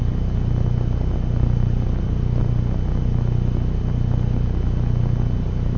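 Steady low hum that throbs just over once a second, with a faint thin high whine above it.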